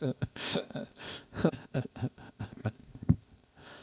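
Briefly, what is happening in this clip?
Breathy laughter.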